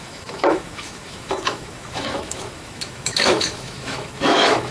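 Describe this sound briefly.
Metal engine parts handled on a workbench: a Honda GX160 cylinder head and its carburettor adaptor being turned over, set down and worked with a hand tool. Scattered clicks and knocks with a few short scrapes.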